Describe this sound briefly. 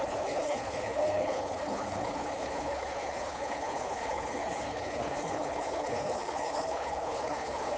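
Radio-controlled model trucks and construction machines running: a steady mechanical whir of small motors and gears with wavering whines and light rattling.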